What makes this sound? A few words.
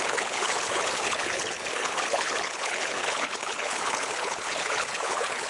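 stream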